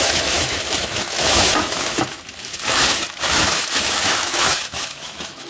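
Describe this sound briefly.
Thin plastic packaging wrap crinkling and rustling as it is pulled off and handled.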